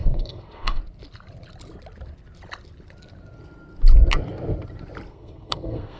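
Scattered sharp clicks and low thuds of gear being handled in a fishing boat, with quiet stretches between; the heaviest thud comes about three and a half seconds in.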